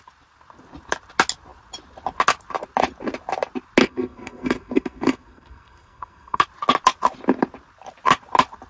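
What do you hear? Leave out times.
Close-miked crunching of hard white blocks being bitten and chewed: clusters of sharp cracks and crunches.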